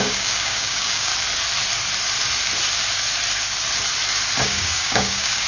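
Minced meat, tomato and onion filling sizzling steadily in a frying pan on the stove, with a spatula stirring it near the end.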